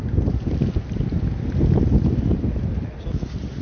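Wind buffeting the microphone, an uneven low rumble, over faint wet sloshing as water is pressed out of a waterlogged backpack pulled from a canal.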